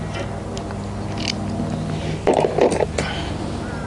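Knife trimming the tail end of bowstring serving thread, with a small click and then a short cluster of sharp clicks and scrapes from handling about two seconds in, over a low steady hum.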